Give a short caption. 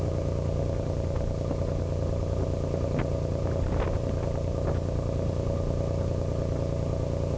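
Engine of a small 20-ton fishing-boat-type car ferry running steadily under way: a constant low drone with a strong hum.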